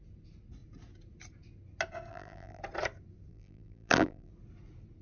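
Small handling sounds at a sewing machine's bobbin winder as a freshly wound bobbin and its thread are dealt with: a few light clicks, a short rasp about two seconds in, and one sharp click about four seconds in.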